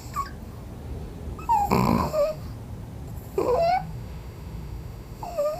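Small sleeping dog snoring in squeaky, wavering whistles, one with each breath, about four in all and roughly a second and a half apart; the one about two seconds in is the loudest and breathiest.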